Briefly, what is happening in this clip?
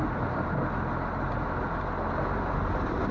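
1991 BMY M925A2 military 6x6 truck under way, its Cummins six-cylinder turbo diesel running steadily with a dense drivetrain rumble. The sound grows slightly louder over the stretch.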